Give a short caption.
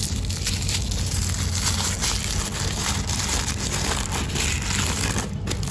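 Crinkly wrappers of an L.O.L. Surprise toy ball being torn open and crumpled by hand, in irregular rustling bursts with a few sharp clicks between them.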